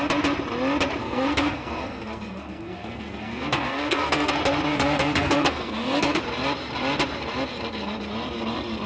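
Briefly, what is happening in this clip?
SUV engine held at high revs while the vehicle is drifted in circles, its pitch swooping up and down several times as the throttle is worked, with tyres squealing and scrubbing underneath.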